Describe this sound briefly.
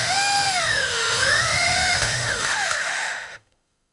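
JJRC Tarantula quadcopter's motors and propellers, heard from the camera mounted on the drone.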